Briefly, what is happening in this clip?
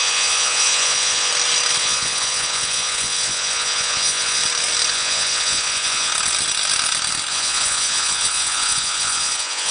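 Angle grinder cutting through a concrete paving flag.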